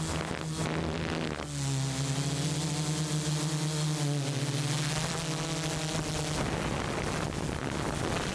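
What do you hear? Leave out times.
Multirotor drone's electric motors and propellers humming steadily, heard close from the onboard camera, the pitch drifting slightly as the drone manoeuvres.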